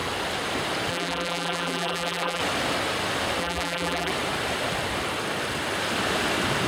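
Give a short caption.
Steady rushing noise of wind and sea water.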